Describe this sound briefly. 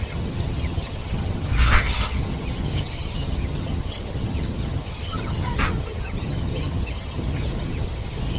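Wild birds calling along the river.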